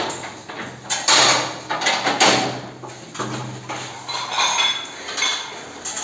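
Metal clanks and rattles from a plate-loaded hack squat machine as the lifter settles in and works its side handles: three sharp knocks with a ringing tail in the first few seconds, then lighter rattles. A steady low hum runs under the middle part.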